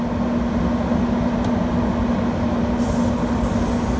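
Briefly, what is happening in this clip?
Diesel truck engine idling with a steady hum.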